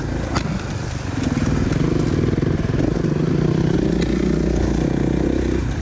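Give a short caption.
Dirt bike engine running hard on a trail, revving up and falling back again and again as the throttle is worked, with a few sharp clicks along the way.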